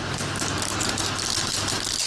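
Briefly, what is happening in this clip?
Foil trading-card pack being torn open and crinkled by hand.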